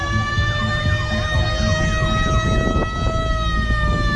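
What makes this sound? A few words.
siren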